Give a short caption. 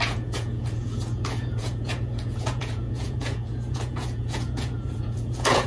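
Tarot deck being shuffled by hand: a quick, faint run of card flicks and clicks.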